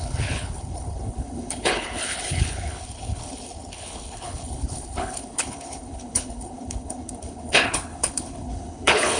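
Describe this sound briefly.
Metal spatulas scraping and clanking on a steel flat-top griddle as sliced onions and bell peppers are pushed together.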